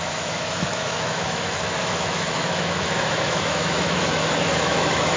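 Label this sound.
tractor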